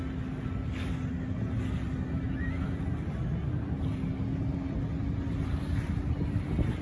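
Motorboat engine running steadily under way, a constant low hum, with wind rumbling on the microphone. A brief thump about six and a half seconds in.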